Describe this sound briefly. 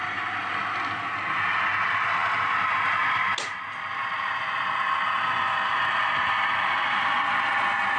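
OO gauge model train running: the locomotive's electric motor and gears whirring and the wheels running on the track, continuous throughout.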